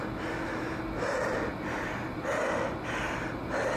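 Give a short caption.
A person panting hard, out of breath, close to the microphone.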